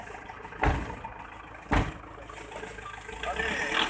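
Two doors of a pickup truck slammed shut, about a second apart, the second the louder.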